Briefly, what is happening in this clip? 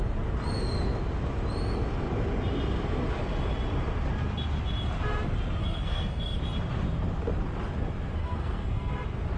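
Jammed road traffic: a steady rumble of engines with horns honking now and then.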